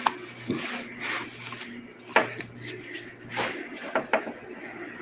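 A Speedlink Coniux plastic gaming headset being handled: a handful of light clicks and knocks, with rubbing, as it is turned over in the hands and its cable and microphone boom move against the surface.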